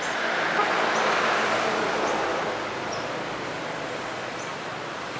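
Outdoor ambient rushing noise that swells for a couple of seconds and eases off, with a single sharp click about half a second in and faint, short, high bird chirps.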